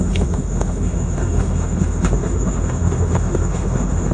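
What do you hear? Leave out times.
Two rabbits munching green vegetable stalks and hay close to the microphone: fast, continuous crunching and chewing.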